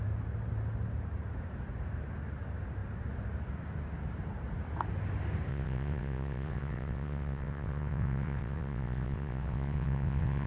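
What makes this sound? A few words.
vehicle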